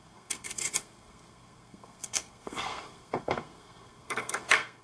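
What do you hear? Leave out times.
Off-camera handling of a roll of blue painter's tape: a few clusters of sharp clicks and short rasps.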